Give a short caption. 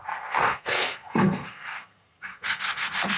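Shop towel rubbed by hand over the painted side of a cedar chest, wiping off excess dark wax.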